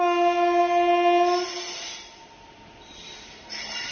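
WAG-9 electric locomotive sounding its horn in one steady blast of about a second and a half as it approaches. Near the end, the rushing noise of the oncoming train rises sharply.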